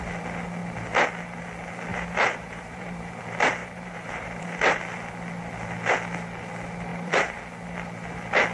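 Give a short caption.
Radio pulsar signal made audible.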